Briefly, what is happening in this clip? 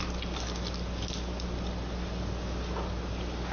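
Steady low hum, with a few soft short squishy noises.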